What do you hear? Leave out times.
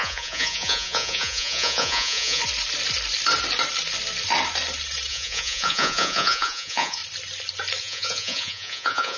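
Chopped onions frying and sizzling in hot oil in a pressure cooker, with a metal spoon stirring and scraping against the pot, giving many short clinks and scrapes over the steady sizzle.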